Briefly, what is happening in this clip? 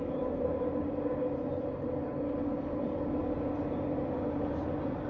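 SkyTrain car running along its elevated guideway, heard from inside the car: a steady hum of the linear induction motor with two held tones over the rumble of the wheels on the rails.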